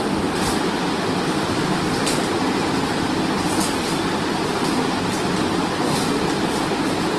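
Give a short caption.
Steady rushing noise, with a few short crackles of plastic wrap as hands press on the plastic-covered hair.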